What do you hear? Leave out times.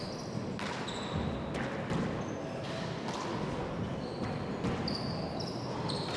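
Handball rally: the hard rubber ball struck by hand and rebounding off the walls and the wooden floor in a string of irregular sharp smacks, with short high squeaks from the players' shoes on the court floor in between.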